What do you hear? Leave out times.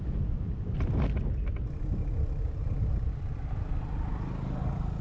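Wind buffeting the microphone during a bicycle ride along a road, with road traffic going by; a few louder swells come as motor vehicles pass.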